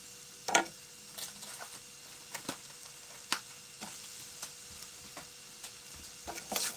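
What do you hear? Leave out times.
Sliced shiitake mushrooms and bok choy sizzling in a nonstick frying pan while a wooden spoon stirs them and knocks against the pan.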